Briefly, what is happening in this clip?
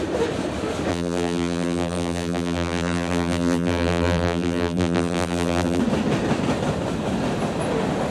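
Freight train's covered hopper and tank cars rolling past at speed: a steady rumble and rattle of steel wheels on the rails, with clickety-clack over the rail joints.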